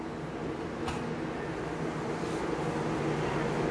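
Steady low mechanical hum made of several held tones over a hiss, with a single click about a second in.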